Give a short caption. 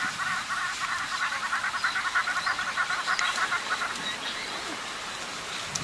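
African wild dog pack twittering: a rapid, high-pitched, bird-like chatter of many overlapping calls.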